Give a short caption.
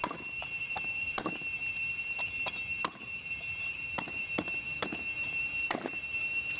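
Cleaver chopping through goat ribs on a chopping block.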